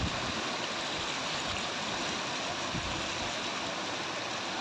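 Muddy water rushing through the openings of a concrete sluice gate, a steady splashing roar of fast-flowing water.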